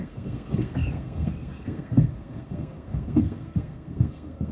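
Ride noise inside a moving double-decker bus: a steady low rumble from the engine and road, with irregular knocks and rattles from the bus body about once a second.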